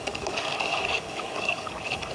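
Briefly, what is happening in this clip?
Red-legged partridges calling: short, sharp notes at irregular intervals, sometimes several close together.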